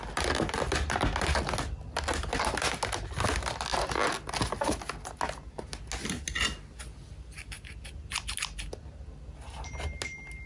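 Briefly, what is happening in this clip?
Inflated latex modeling balloons being twisted and wrapped around each other by hand.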